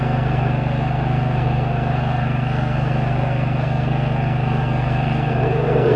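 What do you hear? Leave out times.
An engine running steadily.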